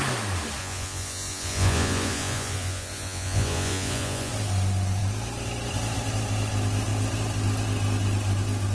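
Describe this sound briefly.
Air-cooled Porsche 911 flat-six (a 3.6 litre in a 1984 car) running with the engine lid open.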